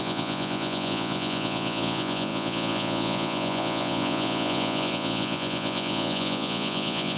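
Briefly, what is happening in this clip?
Small single-cylinder minibike engines running.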